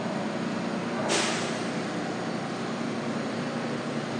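R160 subway train at the platform, with its steady running noise and a short, sharp hiss of compressed air about a second in.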